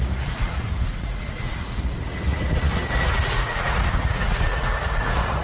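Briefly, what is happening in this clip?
Jet airliner's engines passing near the airport: a steady low rumble with a high engine whine that slowly falls in pitch as the plane goes by.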